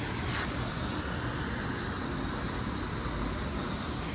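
Steady low wind rumble on a moving microphone over an even hiss from the wet street.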